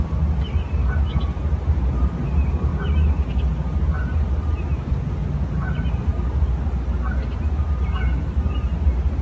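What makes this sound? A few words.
bird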